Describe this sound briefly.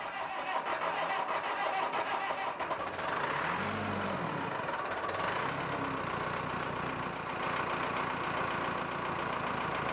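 Massey Ferguson 275's four-cylinder Perkins diesel engine running through a cold start.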